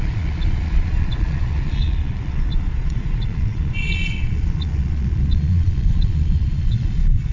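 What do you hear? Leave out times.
In-cabin road noise of a car driving in city traffic: a steady low rumble of engine and tyres that swells briefly a few times.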